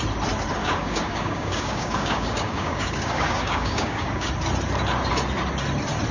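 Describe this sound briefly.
Automatic wire mesh welding machine running: a continuous dense clatter of rapid clicks and knocks from the welding head and mesh feed, with a faint steady whine underneath.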